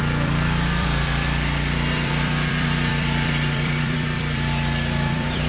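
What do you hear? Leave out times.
Scag Tiger Cat zero-turn mower's 23-horsepower Kawasaki engine running steadily as the mower drives across the lawn.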